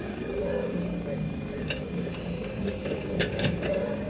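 Muffled, indistinct voices in the background, with a few sharp clicks about two seconds in and again near the end.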